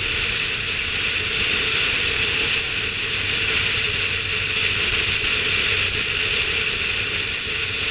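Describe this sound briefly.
Steady wind and road noise from a car driving at speed, picked up by a camera mounted outside on the car's roof.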